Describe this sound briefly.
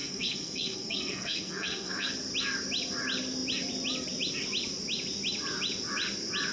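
Birds calling.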